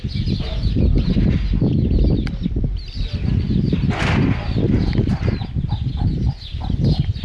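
Heavy low rumbling noise on the phone's microphone, with hens clucking and chicks cheeping in short high peeps in the background.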